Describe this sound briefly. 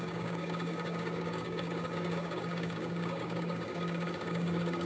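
Power-driven drill bit boring into a steel part, a steady motor hum under the grind of the cut.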